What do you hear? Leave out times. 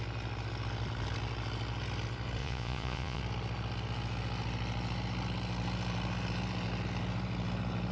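Two Farmtrac tractors, a 6055 and a 60, with their diesel engines running hard under load while pulling 11-tine cultivators through the soil.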